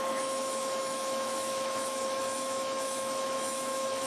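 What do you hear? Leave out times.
CNC milling machine's spindle cutting metal with an end mill: a steady, even hum of two fixed tones over a hiss.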